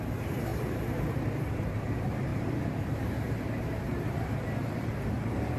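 A steady, low engine-like rumble with a constant hum.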